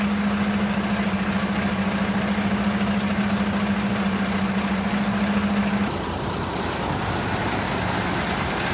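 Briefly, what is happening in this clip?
A 2007 Sterling dump truck's diesel engine running with a steady, even hum.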